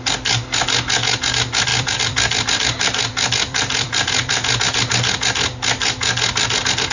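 A selector switch on a Technics SU-V9 amplifier, freshly sprayed with DeoxIT contact cleaner, being worked quickly back and forth: rapid, even clicking at about five clicks a second as the switch snaps through its positions, working the cleaner into the contacts.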